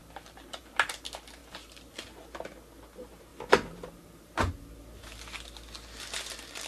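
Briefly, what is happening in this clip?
Cardboard trading-card hobby box being handled and opened.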